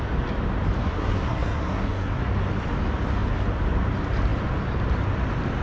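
Steady low rumble of outdoor background noise with a faint, even machine hum running through it.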